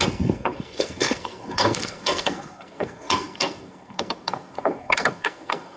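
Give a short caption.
A hand-worked ratcheting lever mechanism being pumped.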